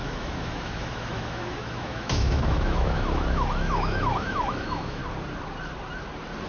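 Low street rumble; about two seconds in, a sudden loud burst of noise, then an emergency-vehicle siren yelping rapidly up and down, about three sweeps a second, fading out near the end.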